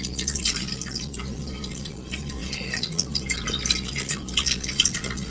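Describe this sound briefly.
Blended cucumber juice dripping and trickling from a mesh strainer into a pot while the pulp is pressed through with a wooden spoon: faint, with many small irregular drips and ticks over a low steady hum.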